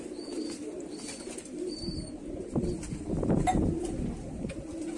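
Domestic pigeons cooing steadily, a low wavering coo running throughout. About three seconds in there is a louder scuffle lasting about a second.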